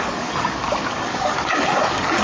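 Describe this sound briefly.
Swimming-pool water splashing and churning after a jump.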